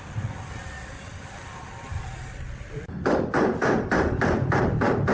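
A rapid, evenly spaced series of sharp knocks, about four a second, starting a little past halfway, over a low steady background noise.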